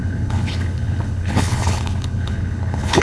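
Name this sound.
booklet pages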